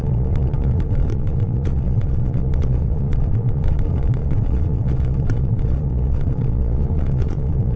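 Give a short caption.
Wind rushing over the microphone of a camera on a moving bicycle, together with the bicycle's tyres rolling on coarse asphalt: a steady low rumble with scattered small ticks.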